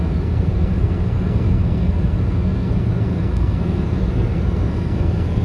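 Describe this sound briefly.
Steady low road rumble inside a moving car's cabin at highway speed: engine and tyre noise with no sudden events.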